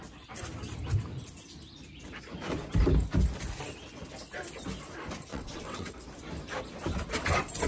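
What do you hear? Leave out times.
Alaskan Malamute puppies making small dog sounds.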